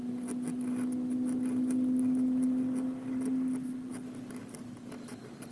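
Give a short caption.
A Jinhao fountain pen fitted with a Leonard Principal flex nib, scratching faintly across paper as script is written.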